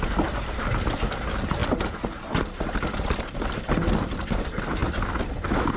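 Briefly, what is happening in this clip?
Mountain bike riding fast down a dirt downhill trail: the tyres rolling over dirt and roots, the bike rattling and knocking over bumps, and wind rushing over the on-board camera's microphone.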